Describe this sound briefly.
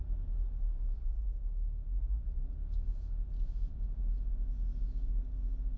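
Jeep Wrangler driving slowly over an off-road trail, heard from its hood: a steady, heavy low rumble with the engine note rising and falling as the throttle changes.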